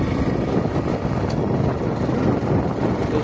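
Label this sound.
motorcycle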